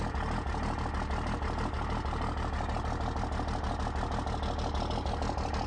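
24-valve 5.9-litre Cummins diesel idling steadily with an even, rapid pulse through an exhaust stack in the truck bed, just after a cold start at −3°F.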